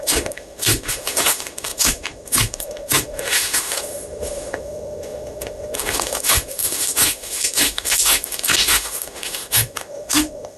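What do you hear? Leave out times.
Hands pressing, poking and stretching glossy slime, squeezing out trapped air in an irregular run of sharp wet clicks, pops and short crackles, coming in bunches with quieter gaps.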